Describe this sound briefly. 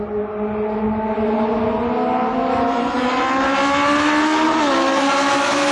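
Legend race car engine, a Yamaha 1200 cc four-cylinder motorcycle engine, running at speed on a short oval.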